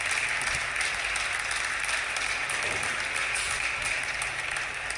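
Audience applauding, a steady clapping that eases slightly near the end.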